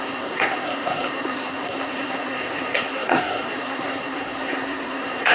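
Wooden rolling pin working a round of dough on a wooden board, with four short knocks of wood against wood, two of them close together around the middle, over a steady low hum.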